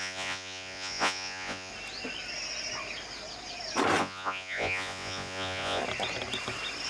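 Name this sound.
insect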